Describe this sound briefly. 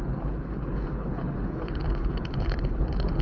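Car cabin road noise from a moving car.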